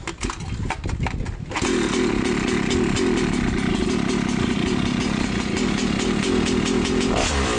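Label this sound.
scooter engine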